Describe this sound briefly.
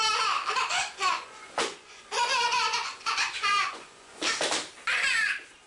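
A toddler laughing hard: high-pitched belly laughter in repeated fits, broken by short pauses between bouts.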